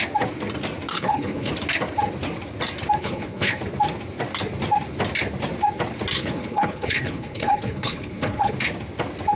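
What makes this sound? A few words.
diesel engine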